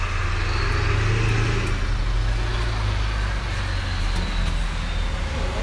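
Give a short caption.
Loud, steady low rumble of road traffic.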